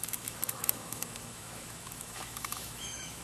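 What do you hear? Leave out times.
Soft chewing and lip-smacking clicks as a piece of cooked fish is eaten close to the microphone.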